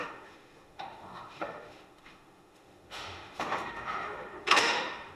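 Iron weight plates being loaded onto a barbell: a series of metal clanks and scrapes as plates slide onto the bar sleeve, the loudest clank about four and a half seconds in, ringing briefly after it.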